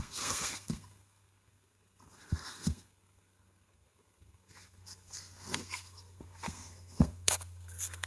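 Handling noise: short rustling scrapes about half a second and two and a half seconds in, then scattered sharp clicks and knocks, over a low steady hum that sets in about halfway through.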